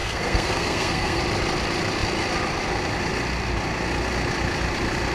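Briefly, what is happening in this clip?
Racing go-kart heard from onboard, its motor running continuously at speed with the pitch rising and falling through the corners.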